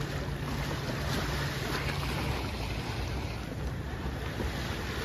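Wind on the microphone over lapping lagoon water, a steady rushing noise. A low steady hum sits underneath and stops about halfway through.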